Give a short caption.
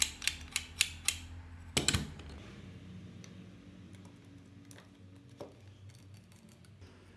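Metal parts clicking and knocking as they are handled and fitted together: a 775 DC motor, a stepper motor and a timing pulley being set against an aluminium bracket.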